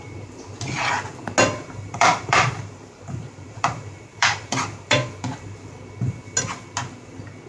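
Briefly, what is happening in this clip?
A spatula scraping and knocking against a non-stick frying pan as chopped onions and tomatoes are stirred in hot oil.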